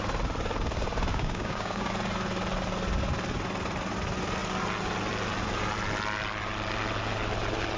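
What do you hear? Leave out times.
Small light helicopter hovering low over the ground: the engine runs steadily under the rapid chop of the rotor blades.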